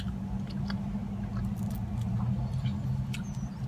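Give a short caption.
A person chewing and biting cheese pizza with the mouth close to the microphone, making scattered small wet clicks and smacks. A steady low hum runs underneath.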